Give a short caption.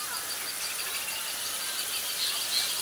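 Several birds singing over a faint park background hiss: rapid high trills and runs of short falling chirps.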